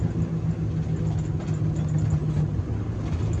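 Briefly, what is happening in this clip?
Bus engine running steadily with a low hum.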